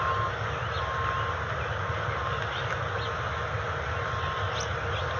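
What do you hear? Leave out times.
Open-air nest ambience: a steady background hiss with many short, high bird chirps scattered through it, and a faint tone pulsing on and off in the background.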